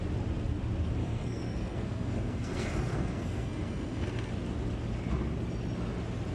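Passenger ferry's engines idling at the berth, a steady low drone, with a brief clatter about two and a half seconds in.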